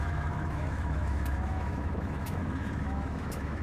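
Freight train's diesel locomotives passing close by with a steady, heavy low engine rumble. Sharp clicks come about once a second from the wheels on the track.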